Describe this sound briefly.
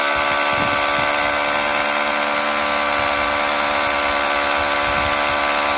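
Milwaukee M12 cordless SDS-plus hammer drill boring into a stone wall: a steady, even buzzing drone from the motor and hammer action.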